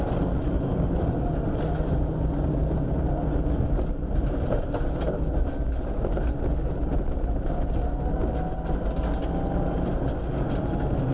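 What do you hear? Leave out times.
Rally car driven hard on a dirt road, heard from inside the cabin: the engine running at speed under a loud, steady rumble of road noise, with frequent gravel ticks against the body.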